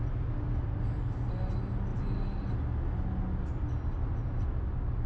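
Steady low rumble of road, tyre and engine noise inside a car's cabin at highway speed.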